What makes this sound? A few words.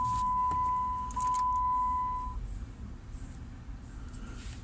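car engine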